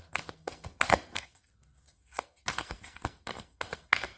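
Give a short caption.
A deck of angel oracle cards being shuffled by hand: quick runs of card clicks and slaps in three bursts.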